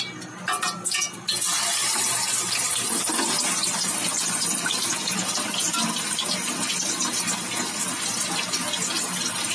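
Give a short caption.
Breaded chicken breast deep-frying in hot oil in a metal pan.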